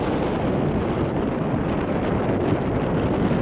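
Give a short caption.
Strong wind of about 10 to 11 m/s blowing across the microphone, a steady rushing noise with no let-up.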